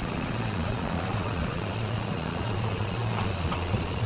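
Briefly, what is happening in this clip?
Steady, high-pitched chorus of insects with a low hum underneath.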